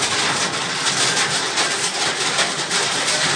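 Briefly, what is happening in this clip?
Hailstorm with rain: hailstones pelting down in a dense, steady clatter of small hits.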